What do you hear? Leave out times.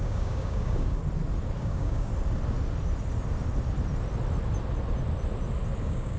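Steady wind noise buffeting the microphone of a camera on a moving bicycle.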